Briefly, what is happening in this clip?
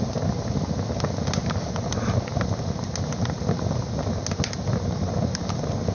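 Canvas-and-rubber plimsolls burning in a fireplace grate.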